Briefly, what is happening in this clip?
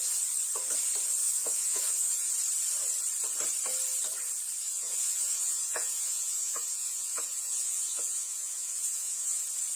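Spiced mango pieces sizzling as they fry in a pan, stirred and scraped with a wooden spatula that knocks against the pan now and then.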